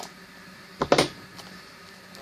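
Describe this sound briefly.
Hands handling and opening a Funko Mystery Mini blind box: scattered light clicks and taps of cardboard and plastic, with a couple of louder rustles.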